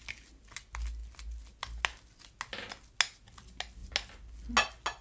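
Metal spoon stirring and scraping a thick paste in a ceramic bowl, with irregular clicks and scrapes of the spoon against the bowl.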